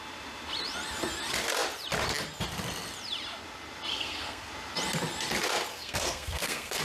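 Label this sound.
robot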